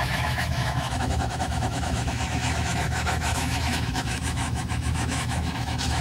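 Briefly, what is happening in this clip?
A foam pad held in forceps rubbing and dabbing over worn white leather, a soft continuous scuffing with many small strokes, over a steady low hum.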